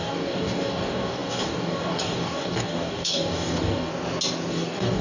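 Hands kneading rice-flour dough in a metal plate: soft squishing, with four sharp clicks and knocks against the plate in the second half, the loudest near the end. A steady low hum runs underneath.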